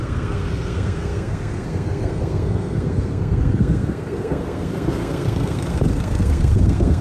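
Steady low rumble of a road vehicle on the move, engine and tyre noise.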